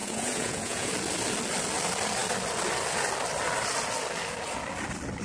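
Loud, steady engine noise from a field of winged sprint cars racing around a dirt oval. It eases slightly near the end.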